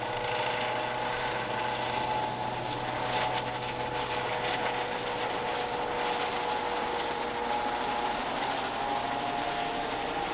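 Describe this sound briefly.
Airbus H135 P3 helicopter climbing away after take-off, its twin Pratt & Whitney PW206B3 turboshaft engines and rotors running at take-off power: a steady whine over rotor noise. The high-pitched part fades a little as it moves off.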